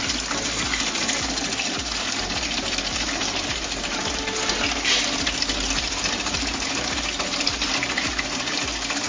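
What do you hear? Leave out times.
Water pouring and splashing inside the plastic-bottle water wheel of a homemade washing-machine-motor generator, over a steady machine hum as the rig spins.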